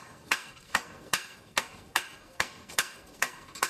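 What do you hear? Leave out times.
Hammer blows on red-hot leaf-spring steel laid on a steel post anvil.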